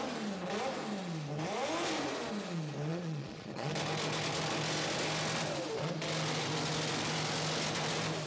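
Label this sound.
car engine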